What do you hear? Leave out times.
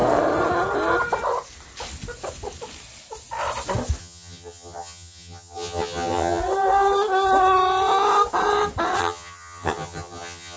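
Chickens clucking and calling.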